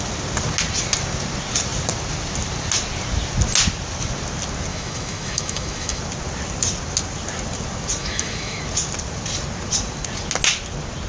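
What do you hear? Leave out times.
Wood fire in a steel fire ring crackling, with irregular sharp pops.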